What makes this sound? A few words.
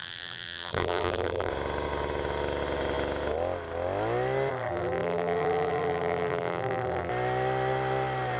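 earth auger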